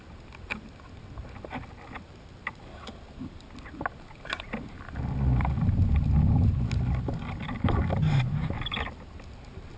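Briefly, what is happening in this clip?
Underwater sound heard through a GoPro housing: scattered sharp clicks.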